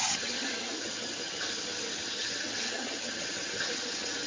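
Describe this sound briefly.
Tormach CNC mill drilling small holes in an aluminium plate, under a steady hiss of mist coolant spray.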